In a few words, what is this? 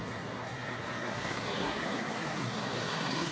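street traffic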